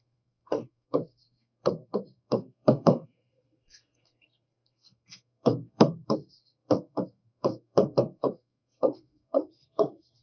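Chalk tapping and stroking on a blackboard as letters and symbols are written: a series of short sharp knocks, in a cluster about a second in and a longer run from about five and a half seconds on.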